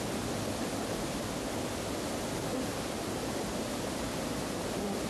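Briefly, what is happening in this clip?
Small mountain waterfall pouring into a rocky pool, with the stream running over the stones: a steady rush of falling water.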